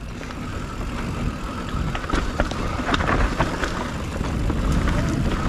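Mountain bike riding down a dirt trail: wind buffeting the camera microphone over the rumble of tyres on dirt, getting louder as the bike picks up speed. Clattering knocks from the bike over rough ground come about two to three and a half seconds in.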